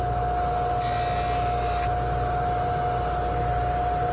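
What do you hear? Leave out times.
Bench polishing motor running with a steady whine and low hum, with short repeated hisses as the gold coin bezel is pressed against the spinning buffing wheel.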